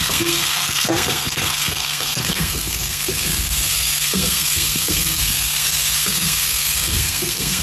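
Pieces of pork sizzling as they fry in oil with onions and ginger-garlic paste in a steel kadai, stirred and scraped with a flat spatula. The sizzle holds steady, broken by a few sharp knocks, the loudest about a second in.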